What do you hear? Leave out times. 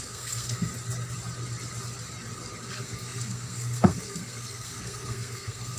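Steady low hum and hiss of room background noise.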